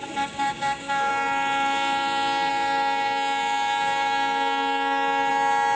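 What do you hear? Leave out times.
WDM-3D diesel locomotive's air horn: a few quick toots.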